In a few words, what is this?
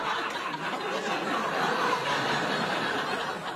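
audience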